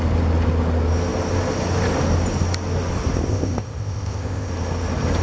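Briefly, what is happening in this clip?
High-reach demolition excavator working: its diesel engine runs steadily under load with a low drone and a high steady whine, and loudness dips and swells as the machine works.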